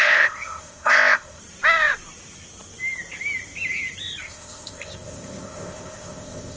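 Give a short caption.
Crow cawing.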